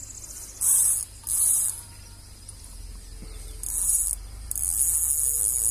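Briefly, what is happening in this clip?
Spinning fishing reel on a carp rod running in five short, loud bursts of high hiss, irregularly spaced.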